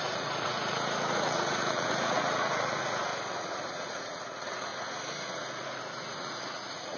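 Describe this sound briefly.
Snowmobile engine running as the sled ploughs through deep snow.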